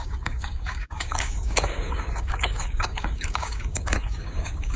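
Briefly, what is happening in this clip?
Baby macaque biting and chewing crisp, crumbly food: many small crunching clicks, irregular, over a steady low rumble.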